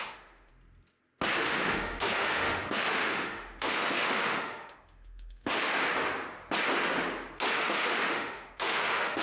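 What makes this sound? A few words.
carbine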